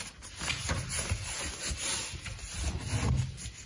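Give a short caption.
A sheet of paper rustling and crinkling as it is folded by hand into a paper airplane, with short irregular scrapes and taps as the folds are pressed down.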